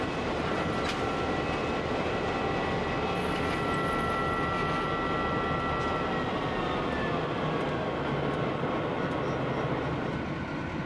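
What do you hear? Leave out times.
Diesel freight locomotives, an RL class and a 49 class leading, moving slowly with their engines running.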